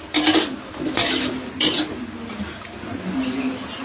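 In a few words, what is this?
spatula in wok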